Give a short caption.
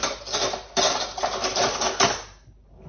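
A small metal spoon scraping and digging around the stone of a peeled peach.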